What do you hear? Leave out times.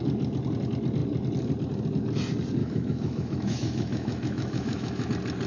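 Small boat motor running steadily, an even engine drone with no change in speed.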